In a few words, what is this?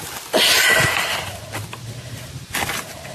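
flowers handling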